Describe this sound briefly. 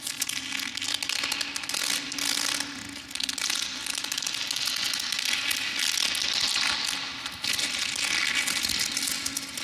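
Bundled plastic rod stick gripped in both hands and twisted, its rods grinding against each other close to a microphone with reverb.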